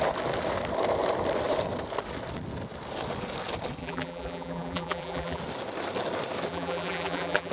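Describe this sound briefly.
Xlider skate wheels rolling over pavement, a steady rough rolling noise with a few short clicks, with wind buffeting the microphone.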